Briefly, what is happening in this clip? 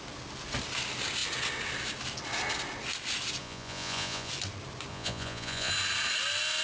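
Ryobi 18-volt cordless drill-driver spinning out a freshly hand-loosened bolt from a 4L80E transmission case, the fourth clutch housing retaining bolt.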